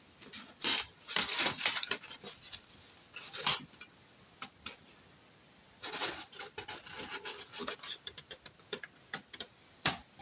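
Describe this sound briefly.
A sheet of paper being folded and handled: spells of rustling and crinkling, with sharp crackles as creases are pressed in.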